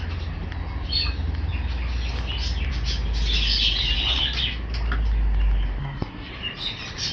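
A dog whining in repeated short, high-pitched squeaks, thickest around the middle, over a low steady hum that fades near the end.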